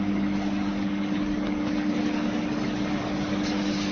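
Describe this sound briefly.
Fiber laser welding machine and its water chiller running with a steady hum: two steady low tones over an even hiss.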